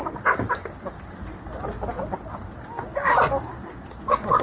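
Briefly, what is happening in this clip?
Flock of chickens clucking quietly in short, scattered calls.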